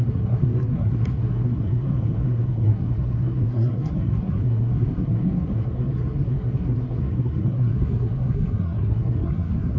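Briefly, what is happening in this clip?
Steady cabin noise inside an Airbus A330-300 on final approach: a constant low rumble of airflow and its Rolls-Royce Trent 700 engines, with a faint steady whine on top.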